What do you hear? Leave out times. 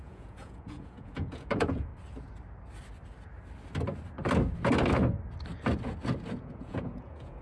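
Metal clanks and scrapes from inside the steel tailgate of a 1957 Plymouth Sport Suburban wagon as its window regulator mechanism is worked by hand.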